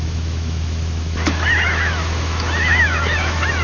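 A steady low hum, joined about one and a half seconds in by birds chirping in short, repeated rising-and-falling notes.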